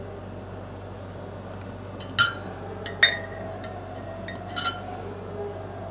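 Steel knife and fork clinking against a bowl while cutting up food: three sharp clinks a second or so apart, the second the loudest and the last one doubled. A low, steady hum runs underneath.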